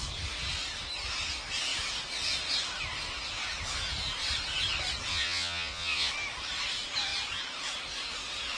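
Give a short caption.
A huge flock of rose-ringed parakeets calling all at once: a dense, unbroken chorus of shrill screeches.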